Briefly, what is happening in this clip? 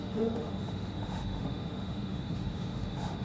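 A large kitchen knife slicing cooked pig vagina on a wooden chopping board: soft cutting and rubbing strokes with scattered clicks of the blade meeting the board.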